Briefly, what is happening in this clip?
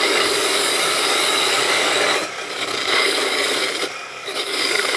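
Proxxon PD 250/e mini lathe running while its tool takes light facing cuts across a steel disc: a steady mechanical whir with cutting scrape that dips briefly several times.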